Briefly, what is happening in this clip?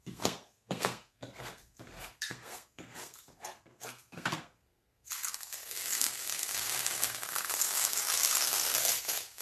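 Plastic transfer tape over adhesive vinyl crinkling as it is handled and smoothed.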